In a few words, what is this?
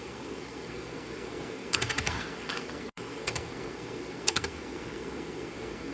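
plastic parts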